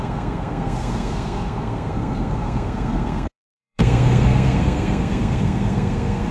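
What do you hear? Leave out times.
Heavy diesel engines of trucks and a mobile crane running steadily.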